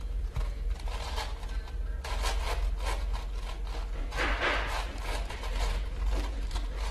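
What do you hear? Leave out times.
Crinkling and crumpling of something held and worked in the hands, in irregular bursts of small crackles, over a faint steady hum.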